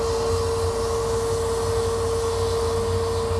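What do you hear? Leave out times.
Laser cutter running as it cuts a wooden sheet: a steady blower-like whir with one constant mid-pitched hum, unchanging throughout.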